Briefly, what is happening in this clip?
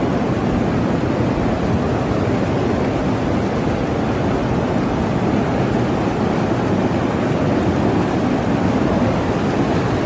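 Steady rushing of a swollen, muddy river in flood.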